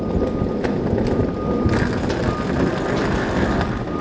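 Rainy city street noise: a steady rumble of traffic with wet hiss, and a thin, steady high tone that comes and goes.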